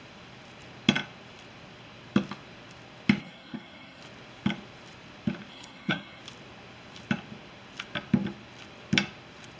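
Knife cutting through a banana held over a glass dish, with slices dropping onto the cookies: a series of short, light clicks and taps at an irregular pace of roughly one a second.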